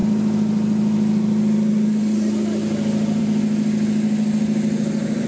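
Engine idling steadily, a constant low hum that does not change in pitch.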